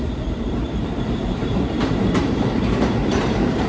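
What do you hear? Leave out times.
R46 subway train pulling out and passing close by.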